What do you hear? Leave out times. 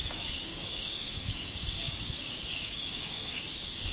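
Steady forest insect chorus, a high, fast-pulsing trill that runs on without a break.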